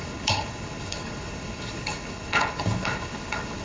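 Small metal fly-tying tools being handled: about half a dozen sharp clicks, the loudest about half a second and two and a half seconds in, with a few quicker ones near the end.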